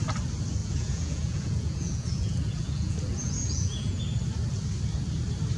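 Steady low outdoor background rumble. A few faint, high bird chirps come between about one and a half and three and a half seconds in, and a short wavering squeak sounds right at the start.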